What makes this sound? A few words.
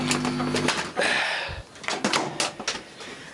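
electrical hum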